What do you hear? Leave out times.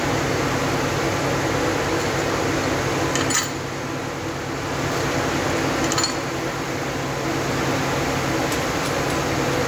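A steady machine hum with rushing air noise, with a few light clicks.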